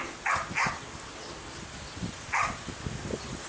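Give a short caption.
A dog barking in short, sharp barks.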